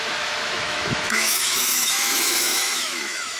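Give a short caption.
Sliding compound miter saw cutting a softwood board: a steady loud running noise with a few knocks.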